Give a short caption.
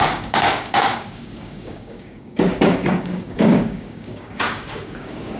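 A handheld electric chiropractic adjusting instrument firing rapid trains of percussive taps against the spine.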